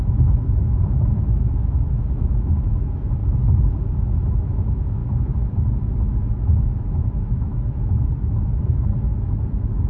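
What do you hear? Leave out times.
Car cabin road noise at highway cruising speed: a steady low rumble of tyres and engine, unchanging throughout.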